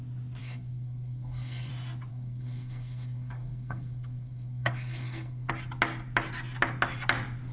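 Writing on a board: scratchy strokes, then a quick run of sharp taps in the second half, over a steady low hum.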